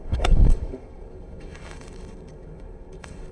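A golf iron swung down and striking a ball off an artificial turf hitting mat: one sharp click of impact with a dull thud about half a second in.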